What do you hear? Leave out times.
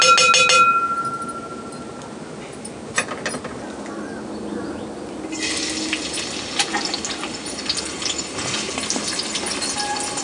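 Sliced onions sizzling as they fry in hot ghee in a metal pan.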